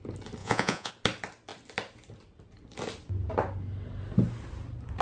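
Clear plastic packing tape being peeled and torn off a cardboard box: a series of sharp rips and crackles with rustling in between.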